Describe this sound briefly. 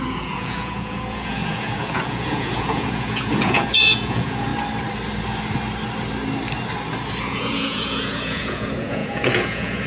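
Diesel engines of a Volvo excavator and dump trucks running steadily, a low even hum.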